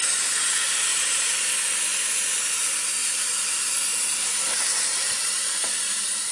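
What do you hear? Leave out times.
Steady rush of air filling an inflatable vinyl ring-toss ring.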